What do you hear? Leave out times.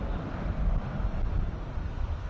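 Aircraft engines running.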